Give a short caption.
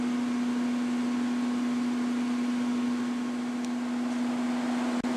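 Steady shop background hum.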